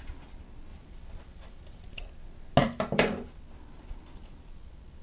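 Flat elastic and a pair of scissors handled on a hard tabletop: soft rustles and light clicks, with a louder clatter of sharp strokes about two and a half seconds in.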